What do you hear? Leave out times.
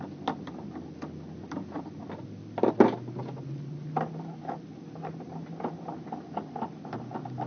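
Handling noise of PVC pipe outrigger arms being slid into their plastic pipe fittings on a small boat: many small irregular clicks and knocks.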